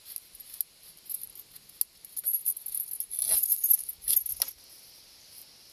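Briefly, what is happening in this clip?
Green withies and sticks creaking, snapping and rustling in short crackly bursts as they are woven into a stick-frame camp chair, over a faint steady high hiss.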